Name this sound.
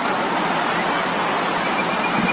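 bird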